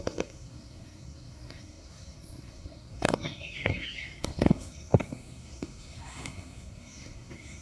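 Footsteps and brush noise in dry leaf litter: scattered sharp crackles and snaps of twigs and leaves, thickest between about three and five and a half seconds in, over a faint steady high hiss.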